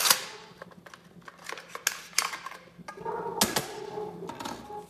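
Stoeger M3000 shotgun being taken apart by hand: several sharp clicks and light knocks of its plastic forestock and metal parts as the forestock is worked off the magazine tube, with faint scraping between them.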